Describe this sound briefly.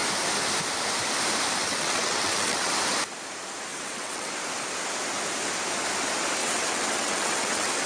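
Water pouring over a small concrete weir on a mountain stream, a steady rush.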